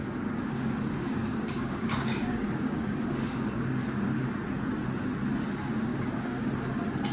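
Steady low mechanical hum, with a few short crisp crunches of bites into an apple about one and a half to two seconds in and again near the end.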